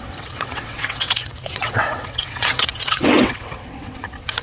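Wire-mesh ice skimmer scooping slush and broken ice out of a fishing hole: scattered crunches and clicks, with one louder crunch about three seconds in.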